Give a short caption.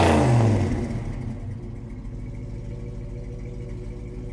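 1967 Chevrolet C10's 509 cubic-inch big-block V8 idling through its dual exhaust.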